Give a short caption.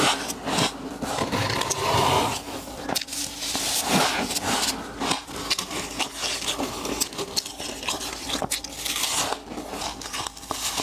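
Freezer frost and ice being scraped up and bitten, heard close-up as a continuous run of irregular crunching and scraping crackles.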